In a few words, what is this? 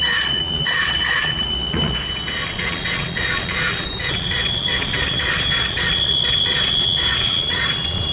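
buzzer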